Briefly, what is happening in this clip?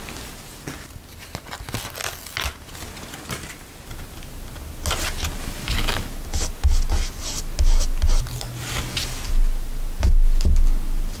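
Stickers being handled with tweezers and pressed onto paper journal pages: crackly peeling and paper rustling, with many small sharp clicks and the rub of fingers smoothing stickers down.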